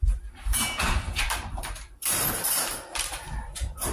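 Wire dog crate rattling and clattering, with rustling, as a dog moves about right beside it; the loudest clatter comes about halfway through.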